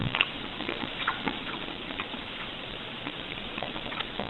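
Soft chewing of raw Pacific saury sashimi: faint, scattered wet mouth clicks over a steady low hiss.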